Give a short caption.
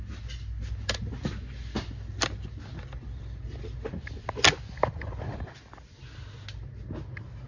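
Irregular clicks and knocks from a plastic shopping basket being carried and handled, its handles clattering against the rim.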